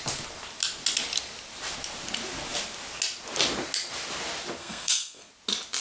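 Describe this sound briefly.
Small plastic Lego pieces clicking and tapping as they are picked up and handled, in scattered sharp clicks.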